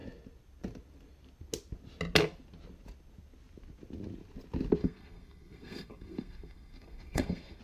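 Scissors cutting the tape on a cardboard shipping box, then hands pulling open and handling the box's cardboard flaps: scrapes and rustles with irregular sharp clicks and knocks, the loudest a little under two and a half seconds in.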